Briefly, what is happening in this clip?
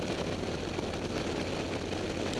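Harley-Davidson V-twin motorcycle engine running steadily at cruising speed, with a constant rush of wind and road noise from riding on a wet road.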